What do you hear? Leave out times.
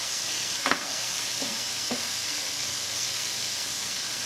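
Hot oil sizzling steadily around chicken of the woods mushroom pieces deep-frying in a pan, with a few light knocks and scrapes of a utensil against the pan as they are turned.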